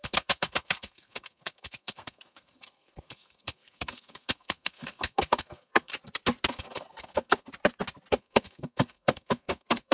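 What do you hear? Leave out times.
Machete working green bamboo.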